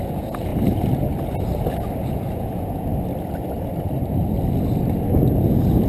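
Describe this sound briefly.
Wind buffeting the camera microphone as a steady, uneven low rumble.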